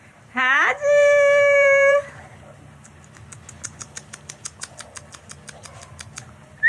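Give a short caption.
Alaskan Malamute puppies at play.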